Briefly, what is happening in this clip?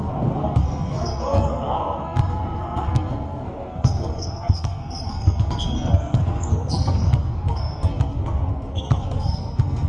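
Basketballs bouncing on a hardwood gym floor in a pickup game, with repeated thuds throughout, sneakers squeaking in short high chirps, and players' voices, all echoing in a large gymnasium.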